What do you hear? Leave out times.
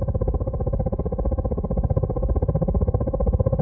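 A loud, steady low buzzing drone with a fast, even pulse.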